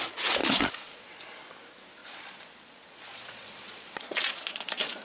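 An old hardback book handled over a cardboard box: paper rustling, then a thud about half a second in as the book is put down into the box. After a near-quiet pause come faint light knocks and clicks near the end.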